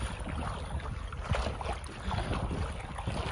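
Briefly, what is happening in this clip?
Wind on the microphone over water splashing and lapping around swimming Newfoundland dogs.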